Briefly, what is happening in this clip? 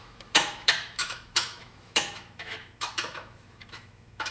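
Irregular metallic clinks and taps from hand work on a wagon part's iron fittings at a workbench, some coming in quick little runs, with a quieter pause late on.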